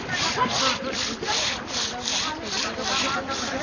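Rhythmic scrubbing of an elephant's wet hide, rough scratchy strokes about two and a half a second.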